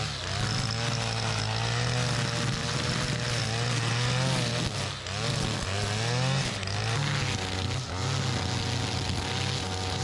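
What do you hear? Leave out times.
Stihl FS460 brush cutter's two-stroke engine running at high revs, its 3 mm nylon line cutting through dead grass.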